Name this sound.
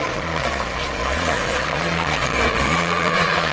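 van engine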